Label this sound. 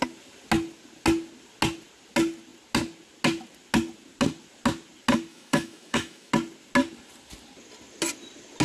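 chopping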